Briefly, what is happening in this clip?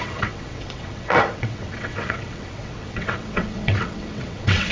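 Hands dividing bread dough with a knife on a silicone baking mat: a few soft knocks.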